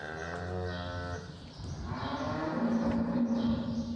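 A cow mooing: two long calls, the second slightly higher and louder.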